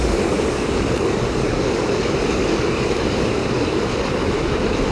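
Water gushing out of a concrete pond inlet and churning into the pond, a steady rushing roar.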